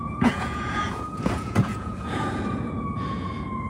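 Distant emergency-vehicle siren, one slow wail whose pitch sinks and rises gently. A few light knocks come through it, the loudest about half a second in and others around one and a half seconds in.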